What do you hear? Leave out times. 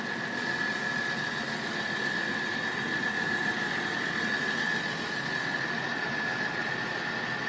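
Level crossing alarm sounders sounding a steady high tone while the barriers are down, warning of an approaching train.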